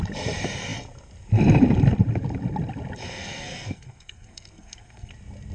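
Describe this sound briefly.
Diver breathing underwater through a regulator.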